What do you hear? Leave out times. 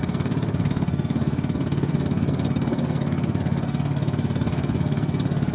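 Small engine of an outrigger boat (bangka) running steadily under way.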